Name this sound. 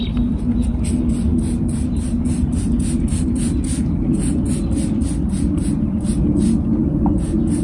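spray bottle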